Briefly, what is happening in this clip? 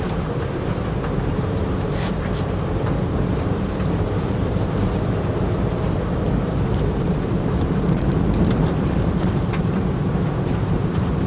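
Steady low rumble of a moving car's road and engine noise heard inside the cabin, with a few faint scattered ticks.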